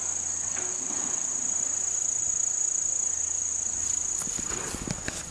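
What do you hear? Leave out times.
Insects droning in roadside vegetation: one steady, high-pitched buzz that holds unbroken, with faint low rustles and knocks underneath.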